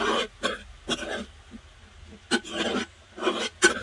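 A spoon scraping against a wide pot as dry banana blossom stir-fry is stirred, in about seven short scraping strokes with a pause of about a second midway.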